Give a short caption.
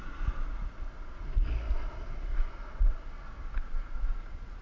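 Uneven low rumble and buffeting on a body-worn camera microphone, typical of wind and handling, with frequent dull knocks and a few light clicks.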